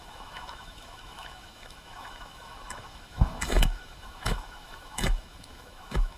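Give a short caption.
Stream water running faintly.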